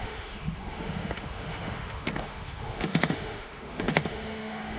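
Lever-action grease gun being pumped into a mini excavator's track-adjuster grease fitting, tensioning the rubber track: a run of sharp clicks and clacks from the gun's lever strokes, about one a second, getting louder in the second half.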